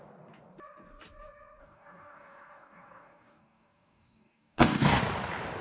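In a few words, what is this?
rifle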